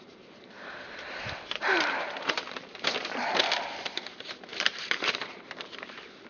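Paper being handled, rustling and crinkling, with many small clicks and taps: envelopes and their paper contents being sorted through by hand.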